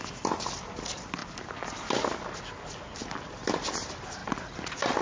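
Tennis ball being struck back and forth in a rally: four sharp racket-on-ball pops about a second and a half apart, louder and softer in turn.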